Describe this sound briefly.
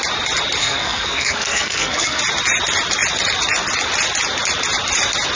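Seasoning shaken from a shaker over a raw ribeye steak.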